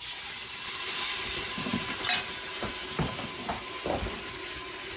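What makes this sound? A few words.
sizzling pan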